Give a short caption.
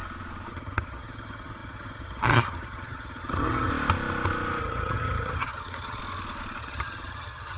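Dirt bike engine being ridden, its pitch climbing and falling repeatedly as the throttle is opened and eased off, with a few sharp knocks along the way.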